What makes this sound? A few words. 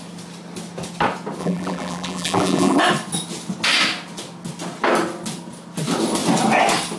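dog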